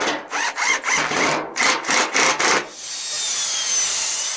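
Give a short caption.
A cordless drill drives screws through a panel into wooden siding in rapid pulses.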